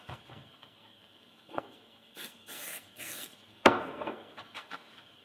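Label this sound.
aerosol spray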